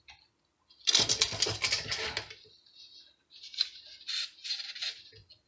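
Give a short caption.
Hands handling a balsa dowel and small tools on a workbench: scattered taps, clicks and rustles.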